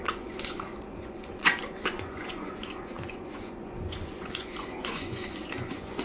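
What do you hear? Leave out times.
A person chewing a mouthful of cheese pizza topped with pork and beans: irregular wet mouth clicks and smacks, over a steady faint hum.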